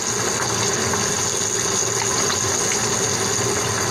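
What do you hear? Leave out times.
Split horse mackerel deep-frying in hot oil in a frying pan: steady sizzling and bubbling, with scattered small pops and crackles.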